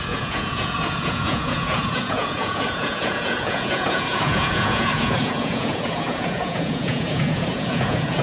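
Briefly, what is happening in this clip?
Steam locomotive 60103 Flying Scotsman pulling away with a train, its exhaust beats and hissing steam growing steadily louder as it draws nearer.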